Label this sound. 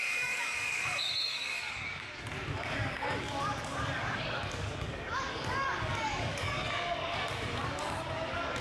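buzzer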